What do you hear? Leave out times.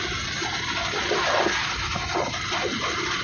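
Steady rushing noise of wind and road on the phone's microphone while riding in a moving motorcycle tricycle.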